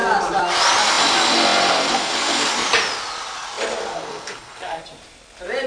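An electric drill runs once for about two seconds with a high, steady whine, then spins down when it is let off. It is being used to fix plasterboard panels to a ceiling.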